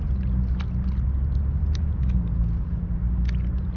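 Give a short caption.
Light splashing and dripping as a peacock bass is handled and lifted in shallow water, with a few short clicks and slaps, over a steady low rumble.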